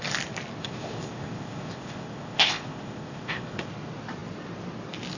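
Footsteps on a concrete patio: a few soft scuffs, one sharper click a little before the middle, then lighter steps just under a second apart.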